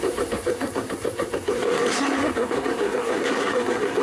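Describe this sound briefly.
Milling spindle running a 25 mm end mill with a steady hum.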